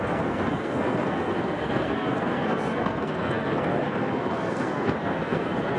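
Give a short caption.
Airbus A330-243 jet engines running as the airliner rolls along the runway: a steady rushing noise with a faint high whine over it.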